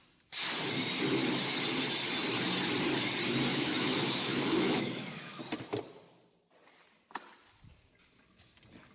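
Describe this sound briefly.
Water spraying hard from a hose nozzle onto a screen-printing screen, washing the unexposed emulsion out of the stencil.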